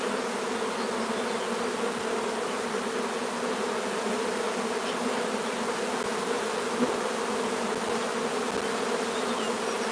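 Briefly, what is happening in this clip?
Honeybees from an opened hive humming steadily, a low even buzz of many bees in the air and on the combs.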